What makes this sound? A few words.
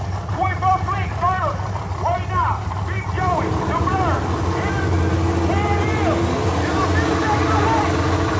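car engine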